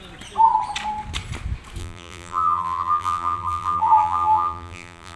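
Zebra doves cooing back and forth. There is a short falling coo about a second in, then a long, rapid string of staccato notes, a second falling coo just after four seconds, and another call beginning at the very end.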